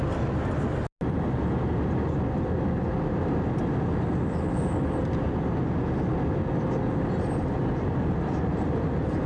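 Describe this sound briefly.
Steady roar of an airliner cabin in flight, with jet engine and airflow noise and a faint steady hum.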